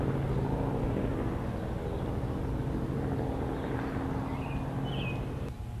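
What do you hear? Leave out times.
Diesel engine running steadily at an even pitch.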